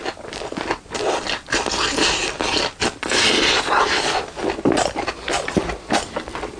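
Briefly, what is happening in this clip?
Close-miked biting and chewing of BHC fried cheese balls, the crisp fried coating crunching in rapid, irregular crackles.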